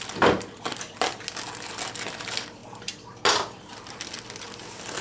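Clear plastic wrap on a laptop crinkling and crackling as it is handled and pulled away, in irregular small crackles with two louder ones about half a second in and again about three and a half seconds in.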